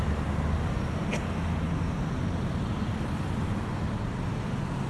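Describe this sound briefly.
Road traffic close by: vehicle engines running.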